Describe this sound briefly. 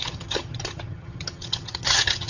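Foil wrappers of Panini Select trading-card packs crinkling as they are handled and opened by hand.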